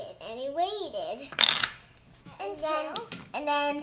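A young child's voice making sounds without clear words, with a short hiss about one and a half seconds in, then a held voiced tone near the end.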